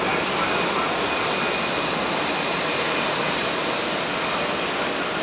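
Airbus A320 jet engines running at low taxi power, a steady rushing noise with a faint high whine, as the airliner taxis and turns on the runway to line up for takeoff.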